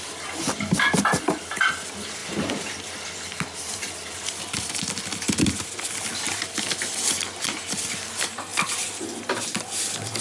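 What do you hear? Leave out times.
A folded lined paper note and thin clear plastic packaging being handled and unwrapped.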